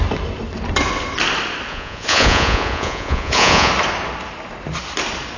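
Badminton rally: rackets striking the shuttlecock in sharp cracks about every one to two seconds, each ringing on in the echoing gym hall, with thuds of footsteps on the wooden court floor.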